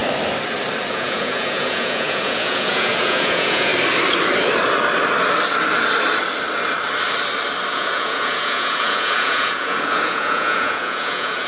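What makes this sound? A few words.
cutting torch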